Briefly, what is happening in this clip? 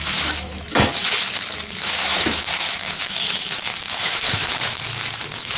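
Packaging crinkling and rustling as a folded T-shirt is unwrapped by hand.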